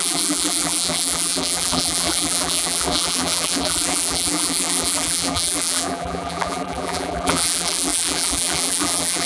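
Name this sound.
sandpaper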